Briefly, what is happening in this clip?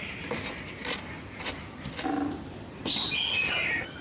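Chef's knife slicing and chopping tomatoes on a wooden cutting board: scattered sharp taps of the blade striking the board.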